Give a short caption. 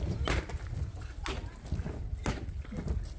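A length of wood struck down hard and repeatedly at the edge of an earthen roof.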